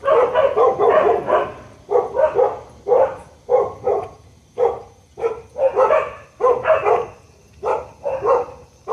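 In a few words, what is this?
dog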